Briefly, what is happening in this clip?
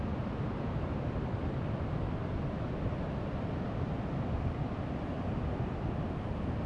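Steady rush of a waterfall's falling water, with some wind buffeting the microphone.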